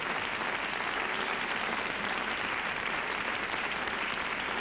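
A theatre audience applauding, steady clapping from a large crowd.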